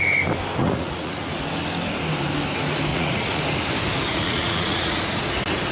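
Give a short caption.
Heavy trucks' engines running in a congested street.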